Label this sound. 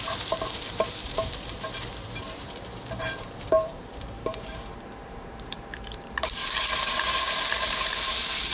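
frying pan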